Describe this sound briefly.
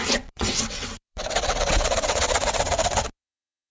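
Pen scribbling on paper in five stretches of rapid scratching strokes with short pauses between them; the last stretch is quieter.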